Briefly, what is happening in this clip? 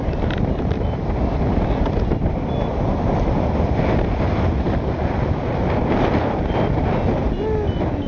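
Wind rushing over an action camera's microphone in paragliding flight, a loud steady buffeting. Runs of faint short high beeps, stepping in pitch, come through it at intervals, the sound of a flight variometer signalling lift.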